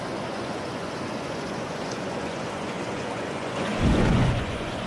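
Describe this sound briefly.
A shallow river rushing over rocks in rapids: a steady hiss of running water.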